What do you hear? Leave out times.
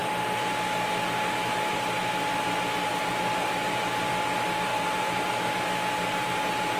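TIG welding arc from a Miller Dynasty 350 on stainless sanitary tubing, run at a set current with no pulse: a steady hiss with a constant high whine.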